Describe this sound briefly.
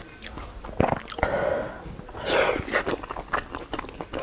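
Close-miked chewing and wet mouth sounds of a person eating boiled dumplings in spicy chili-oil broth: many small clicks.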